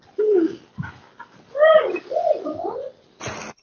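Soft wordless vocal sounds, a person humming or cooing in short pitched phrases. Near the end there is a brief plastic crinkle as a bag of flour tortillas is opened.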